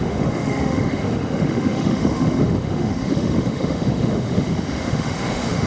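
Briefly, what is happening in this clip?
Freightliner Class 66 diesel locomotive.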